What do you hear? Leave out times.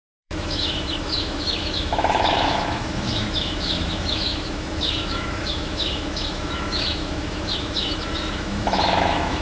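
Small birds chirping continuously.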